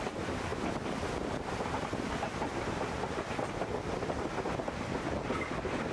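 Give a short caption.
Durango & Silverton narrow-gauge steam train running steadily, its cars rumbling and clattering along the track.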